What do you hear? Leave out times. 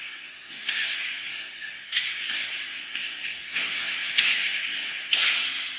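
Padel rally.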